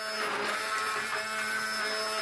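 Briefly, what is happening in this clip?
Immersion hand blender pureeing a pot of stewed zucchini, onion and carrot with tomato paste.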